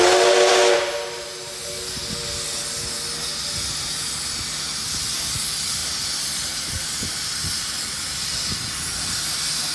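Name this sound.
steam locomotive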